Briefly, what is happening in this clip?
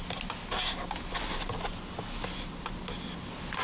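A hand rubbing and pressing on the leather upholstery of a 2022 Lexus ES 350's rear seat.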